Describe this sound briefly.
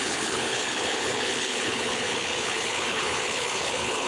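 Bombardier Dash 8-400 turboprop's two Pratt & Whitney PW150A engines and propellers running steadily at taxi power.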